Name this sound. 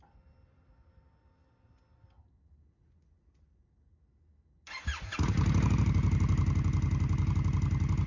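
motorcycle engine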